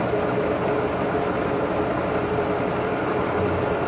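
Sharp VH3 vertical-horizontal milling machine running steadily just after being switched on: an even mechanical hum with one constant whining tone from its motor and drive.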